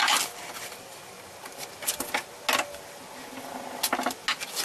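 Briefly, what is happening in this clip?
Paper template being handled and pressed onto a wooden board, with a run of small clicks and taps.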